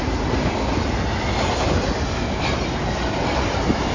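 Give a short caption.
A train rolling past at close range.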